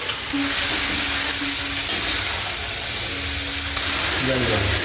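Chopped vegetables for a sabzi sizzling steadily in a pan on a gas burner, stirred with a spoon.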